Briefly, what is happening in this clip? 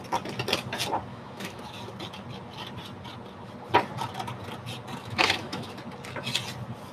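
Scissors snipping through drawing paper in short, irregular cuts, with the sheet rustling as it is turned and handled.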